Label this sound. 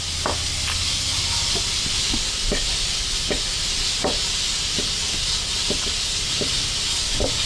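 cleaver chopping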